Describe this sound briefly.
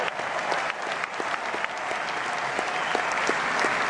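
Large crowd applauding, a dense steady patter of many hands clapping.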